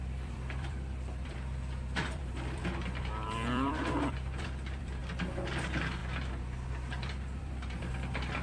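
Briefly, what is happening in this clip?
JCB 3DX backhoe loader's diesel engine running steadily while the backhoe arm swings and digs, with several clanks from the arm and bucket.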